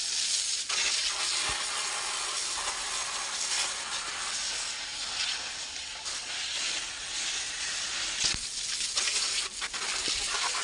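Garden hose with a fine-tip spray wand jetting water onto a DE pool filter's grid assembly: a steady, strong spray with water spattering off the grids, rinsing the old DE off.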